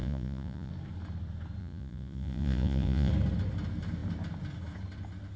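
2002 GMC Sierra 1500's 5.3-litre V8 with dual exhaust running at low revs as the lifted truck crawls over rocks, getting louder for about a second around two seconds in.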